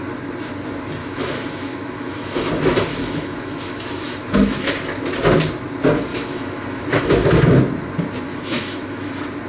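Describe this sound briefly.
Knocks and clatters of someone working in a kitchen, handling cupboards and kitchenware.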